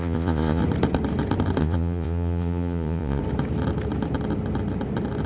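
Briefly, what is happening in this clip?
A 2001 MCI D4000 coach's Detroit Diesel Series 60 inline-six diesel and Allison B500 automatic transmission running under way, heard from inside the bus: a steady rumble with a whine that slowly rises and falls in pitch as the bus changes speed.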